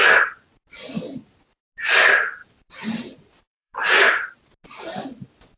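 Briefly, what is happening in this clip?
A woman breathing hard and rhythmically close to the microphone while doing push-ups.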